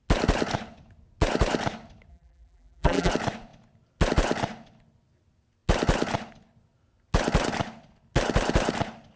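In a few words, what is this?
rifle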